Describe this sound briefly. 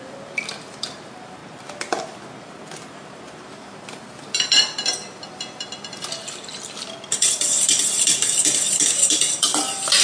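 Whisk beating egg and coconut milk in a stainless steel bowl.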